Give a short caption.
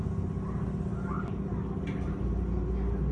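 Nagano Electric Railway electric train heard from the cab, running with a steady low rumble of wheels on the track.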